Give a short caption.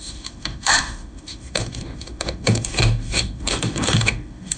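Small precision screwdriver working the heatsink screws of a laptop: irregular clusters of small sharp clicks, ticks and scrapes of metal on metal as the screws are turned out.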